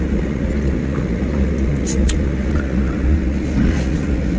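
An old truck's engine running steadily, heard from inside the cab as a low, even rumble, with a few light clicks over it.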